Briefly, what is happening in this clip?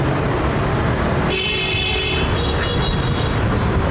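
Steady street traffic rumble with short vehicle horn toots.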